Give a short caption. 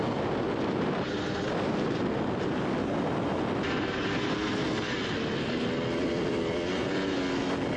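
Dirt bike engine running under throttle while riding, its pitch rising and falling as the rider works the throttle.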